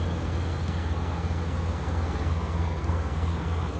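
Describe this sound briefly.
Syan 998 combine harvester running steadily under load while harvesting: a constant low engine drone with the noise of the cutter and threshing gear over it.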